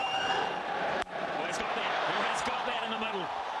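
Cricket stadium crowd noise, with a single sharp crack of bat striking ball about a second in as the ball is hit for six. Raised voices follow near the end.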